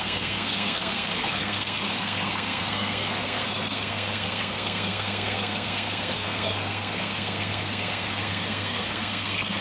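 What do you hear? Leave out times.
Water pouring and trickling steadily into a fish-hatchery tank from an inlet pipe, with a constant low hum beneath it.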